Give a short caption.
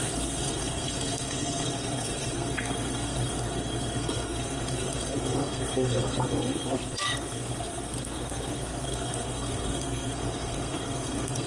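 Slices of ripe plantain deep-frying in a pan of hot oil: a steady sizzle.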